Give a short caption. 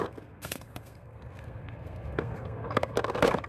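Hard plastic cooler box being handled.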